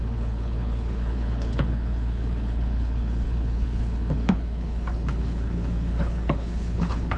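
Steady low mechanical hum, with a few scattered footsteps and knocks on steep wooden stairs as people climb them.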